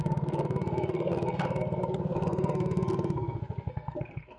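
Mini bike's Predator 212cc single-cylinder engine idling with a rapid, even putter, then shut off about three and a half seconds in: the firing slows over about a second and stops.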